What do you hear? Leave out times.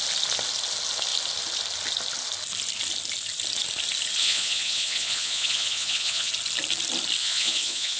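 Rohu fish pieces shallow-frying in hot mustard oil in a kadhai: a steady sizzle that stays even throughout.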